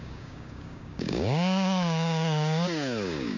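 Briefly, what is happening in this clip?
A chainsaw revs up loudly.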